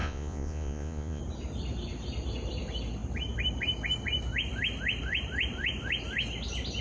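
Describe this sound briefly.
Songbirds singing.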